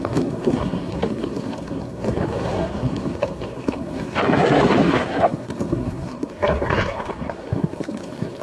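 Strong wind buffeting the microphone over a choppy river, with a louder gust of rushing noise about four and a half seconds in and a shorter one about two seconds later.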